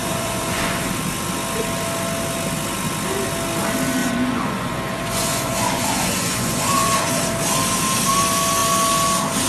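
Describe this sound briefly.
KASU flatbed laser cutter running.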